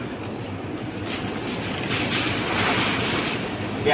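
Leaves rustling in a tree canopy: a rushing, hissy noise that swells about two seconds in and eases off shortly before the end.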